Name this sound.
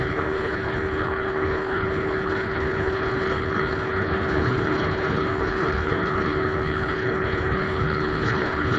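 motorcycle engine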